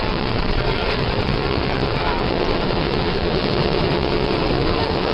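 Steady running noise inside a moving passenger vehicle: a low rumble under an even hiss, with people's chatter.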